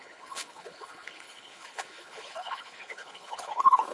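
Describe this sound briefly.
Bat detector playing a lesser horseshoe bat's echolocation calls as the bat flies around close by.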